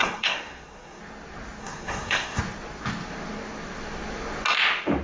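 Snooker balls clicking: the cue tip striking the cue ball and the cue ball hitting an object ball, sharp single clicks. There are two quick clicks at the start, one in the middle, and two more near the end.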